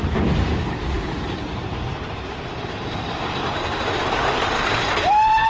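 Big Thunder Mountain Railroad roller-coaster train rumbling along its track, the noise building into a rushing sound. About five seconds in, a long high wail rises in, holds steady for about a second and a half, then falls away.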